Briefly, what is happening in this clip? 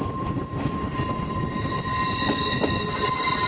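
Steam-hauled passenger train running, its wheels rumbling on the rails as heard from aboard.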